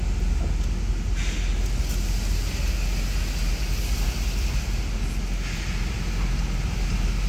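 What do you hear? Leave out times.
Steady low rumble of a moving vehicle.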